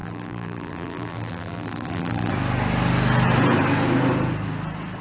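A motor vehicle driving past on the street: its engine and tyre noise grow louder, are loudest about three and a half seconds in, then fade away.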